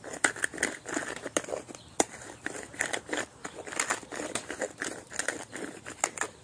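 Hand-twisted pepper mill grinding black peppercorns: a fast, irregular run of crunching clicks that stops near the end.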